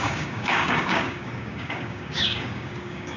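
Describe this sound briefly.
An empty cardboard pizza box scraping and sliding on wet stone tiles as a gull tugs and pecks at it: several short scrapes.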